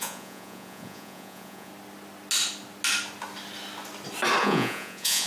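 Metal-on-metal clinks of tools and parts against the clutch pressure plate and flywheel of a Volvo B20 engine: several short sharp clinks, with one longer, louder clatter about four seconds in.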